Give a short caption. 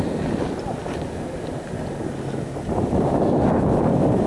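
Lada Niva 4x4's four-cylinder engine revving hard as it drives through a boggy meadow, its wheels spinning and throwing mud.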